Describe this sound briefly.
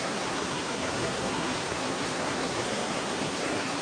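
Steady rushing of shallow floodwater, an even hiss with no break.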